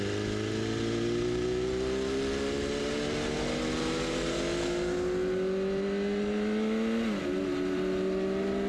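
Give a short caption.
Sportbike engine running steadily.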